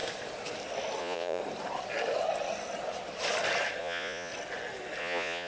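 African elephants at a waterhole, with water splashing and gurgling in several short bursts over a steady background murmur.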